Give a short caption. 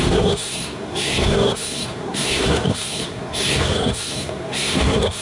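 Automatic paper bowl and bucket forming machine running at production speed.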